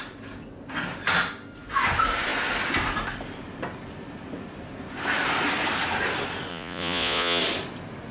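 Sheer curtains being drawn back along their rail: several short swishes and slides, then two longer rustling slides as a glass-paned balcony door is opened.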